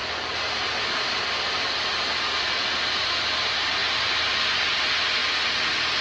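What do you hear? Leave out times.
Ingersoll Stedi-Round solid carbide variable-pitch end mill milling 4140 steel on a CNC machine.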